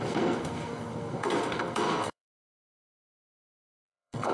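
A few sharp knocks and clatters from hands working a wiring harness and parts inside a bare SUV liftgate, then about two seconds of dead silence, then another knock near the end.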